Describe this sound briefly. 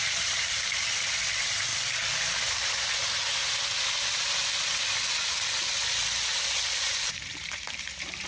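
Fish pieces frying in hot oil in a nonstick pan.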